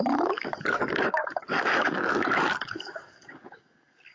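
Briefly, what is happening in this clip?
Sea water sloshing, splashing and gurgling over a camera held at and just below the surface.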